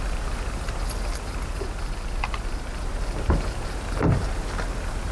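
Car door being unlatched and opened: two sharp clunks under a second apart, the second louder, after a few faint clicks.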